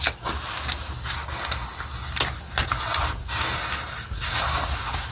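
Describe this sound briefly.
Paper scraps being handled close up: crinkling and sharp taps as pieces are pulled from a packed box and laid on a journal page.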